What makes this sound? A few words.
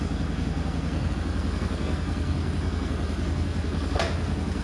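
ATV engine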